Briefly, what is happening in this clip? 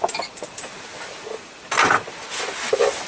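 Scattered clicks and clinks of small hand tools, a craft knife and tweezers, being picked up and handled.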